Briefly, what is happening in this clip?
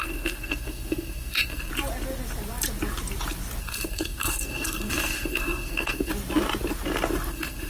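Close-up chewing and crunching of bacon, chicken wings and pickle.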